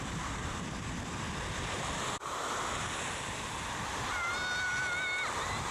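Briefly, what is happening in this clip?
Small Black Sea waves washing in over a sandy shore, a steady rush of surf mixed with wind buffeting the microphone.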